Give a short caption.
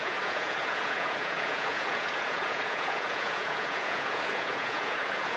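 Spring water flowing steadily from a holy well, an even, unbroken rush.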